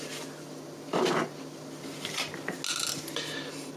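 Handling noises from a leather phone case and its packaging being picked up on a tabletop: a brief rustle about a second in, then a few light clicks and clinks near the end.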